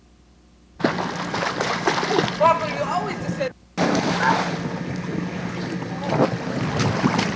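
Water splashing in a swimming pool as a boy dives in, with children's voices calling out over it. A faint low hum comes first, then the splashing and voices start abruptly about half a second in and cut out for a moment around the middle.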